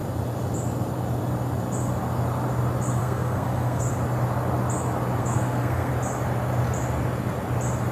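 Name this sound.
cricket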